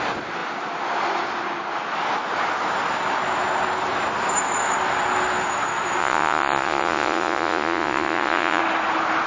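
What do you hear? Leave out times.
Motorway traffic: a steady rush of lorry and car tyres and engines.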